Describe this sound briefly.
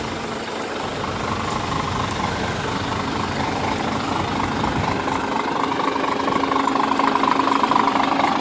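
Scania R450 tractor unit's diesel engine idling steadily, with a light diesel clatter, louder at times.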